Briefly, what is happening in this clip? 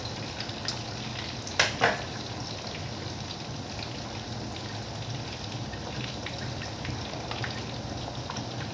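Pork meat patties frying in hot oil in a frying pan: a steady sizzle with scattered crackling pops.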